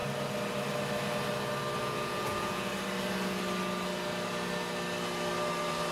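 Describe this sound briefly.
Mattison 12" x 48" surface grinder running, a steady machine hum made of several held tones.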